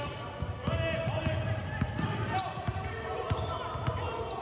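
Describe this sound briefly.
A basketball game in a large gym: a ball bouncing on the hardwood court and sneakers moving, under the continuous voices of players and spectators.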